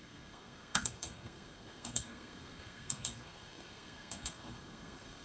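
Computer mouse clicking: four short groups of two or three clicks, about a second apart.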